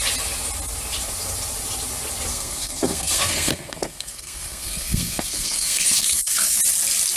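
Hot water running from a faucet into a stainless steel sink, a steady hiss that grows louder and brighter in the last couple of seconds. A few sharp knocks and clicks come midway.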